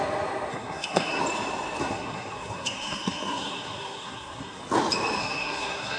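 Tennis ball impacts, racket hits and ball bounces, about every two seconds, each with a ringing echo that hangs on in the large domed indoor tennis hall.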